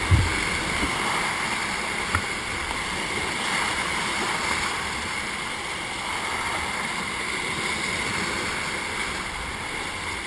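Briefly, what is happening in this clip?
River rapids rushing around a whitewater kayak: a steady rush of water that swells and eases, with a couple of sharp knocks from paddle strokes and water against the boat.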